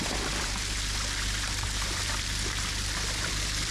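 Water splashing and running steadily as netted brown trout are tipped from a stocking tank into the lake, with a few sharp splashes in the first half-second. A low steady hum runs underneath.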